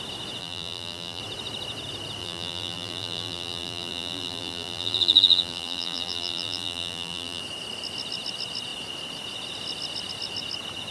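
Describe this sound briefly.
Nature ambience of chirping insects: a steady high-pitched whine with repeated trilling chirps.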